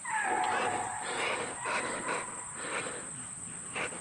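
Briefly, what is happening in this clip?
Hunting dog panting hard.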